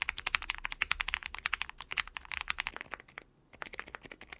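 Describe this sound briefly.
Fast, continuous typing on custom mechanical keyboards, a dense run of key clacks. They include an Akko MOD007 PC with Ceptify Rooster switches and a KBD67 Lite R2 with Cream Soda switches.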